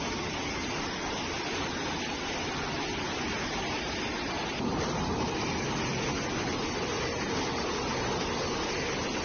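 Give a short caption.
Passenger train coaches running past close by at speed.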